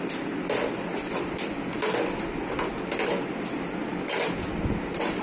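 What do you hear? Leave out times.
Plastic toy fruits, vegetables and eggs being dropped one by one into a plastic tub, knocking and clattering in about ten irregular sharp clicks.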